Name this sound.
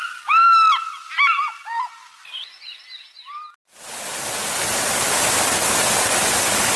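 animal calls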